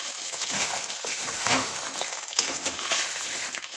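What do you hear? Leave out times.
Polao rice sizzling as it fries in oil, stirred with a wooden spatula.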